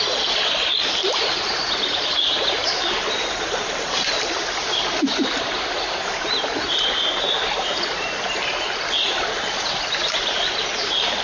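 River water flowing steadily. Faint high bird chirps come and go over it, there are a few sharp clicks, and a brief low sound comes about five seconds in.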